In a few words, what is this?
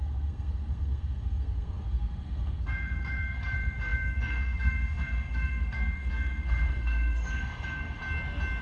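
train horn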